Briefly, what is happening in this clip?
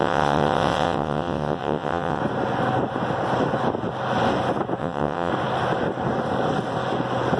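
Farmall diesel tractor engine running steadily at road speed, with a constant low hum, while wind rushes over the microphone.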